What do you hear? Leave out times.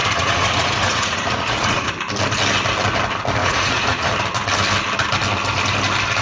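Large Caterpillar generator engine running, a loud, steady drone with a low hum underneath.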